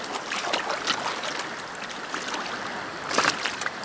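Shallow lake water sloshing and splashing lightly around an angler's hands and waders as a fish is released, with a sharper splash about three and a half seconds in.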